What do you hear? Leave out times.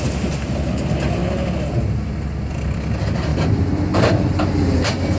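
Mitsubishi Colt Diesel dump truck's diesel engine running.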